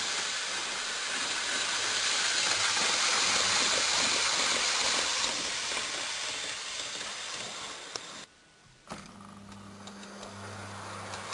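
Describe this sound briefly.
Model railway train running along the track, a steady whirr of its motor and wheels on the rails that swells as the train nears and fades as it draws away, several times over.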